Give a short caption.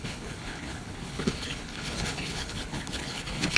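Packaging being handled.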